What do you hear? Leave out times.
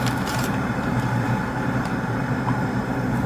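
Plastic and paper packets crinkling and rustling as they are handled, in two bursts.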